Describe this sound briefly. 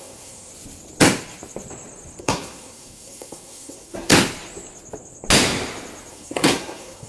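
Aerial fireworks going off close by.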